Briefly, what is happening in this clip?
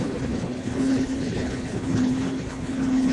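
Passenger train running on the rails, wheels clattering over the rail joints under a steady rumble.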